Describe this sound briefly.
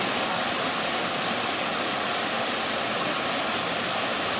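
Waterfall on the Agura River.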